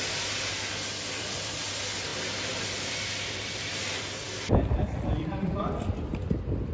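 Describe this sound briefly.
Electric hand dryer blowing: a loud, steady rushing hiss over a low hum.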